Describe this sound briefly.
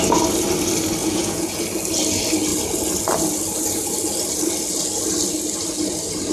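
Stone wet grinder running, its steel drum turning against two stone rollers with a steady mechanical hum.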